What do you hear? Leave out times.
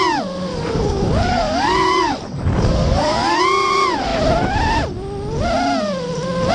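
Lumenier QAV-R racing quadcopter's brushless motors and propellers on 6S power whining, the pitch swinging up and down again and again as the throttle is punched and cut through loops and turns. Wind rush on the onboard camera's microphone runs under it.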